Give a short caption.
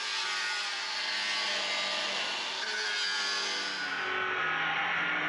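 Cut-off wheel on a cordless DeWalt cut-off tool grinding through a rusted steel golf-cart frame rail, a loud, steady abrasive screech with a whine that wavers in pitch as the wheel bites.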